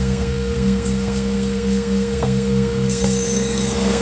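Domestic cat purring close to the microphone, a low pulsing rumble, over a faint steady tone.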